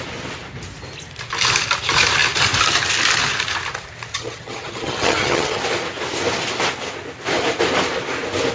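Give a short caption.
Rain falling steadily, heard as a hiss that jumps in level between several stretches.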